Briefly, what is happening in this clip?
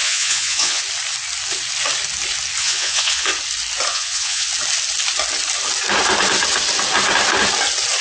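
Octopus tentacles sizzling in hot olive oil in a blue steel frying pan on high heat, a steady hiss.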